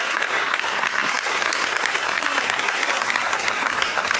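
Large crowd applauding, a steady dense clapping that holds at an even level.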